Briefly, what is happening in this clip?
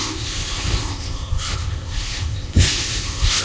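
Dry straw rustling and crackling as armfuls are tossed and pushed in around metal box ovens.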